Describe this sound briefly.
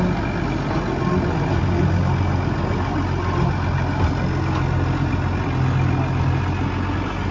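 Small diesel locomotive's engine running as it hauls a passenger car along narrow-gauge track, its note shifting now and then with the throttle.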